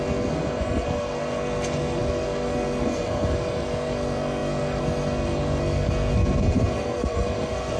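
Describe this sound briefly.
Actron Air package unit running.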